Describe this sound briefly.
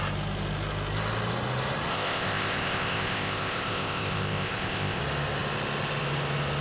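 John Deere 6115D tractor's four-cylinder diesel engine idling steadily.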